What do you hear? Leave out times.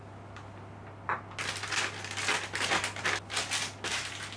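A few sharp clicks of metal chocolate scrapers knocking together.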